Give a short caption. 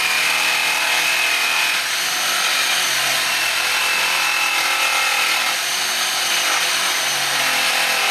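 Some clicks and knocks of handling.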